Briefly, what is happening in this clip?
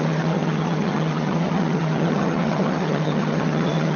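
Shallow river water running over rocks: a steady, even rush, with a steady low hum underneath.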